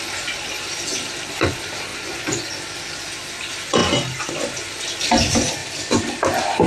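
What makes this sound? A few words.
frying food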